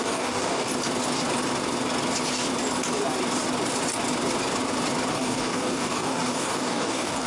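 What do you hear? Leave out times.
Nova Bus RTS city bus heard from inside the cabin, its Detroit Diesel Series 50 engine and ZF Ecomat automatic transmission running with a steady whine.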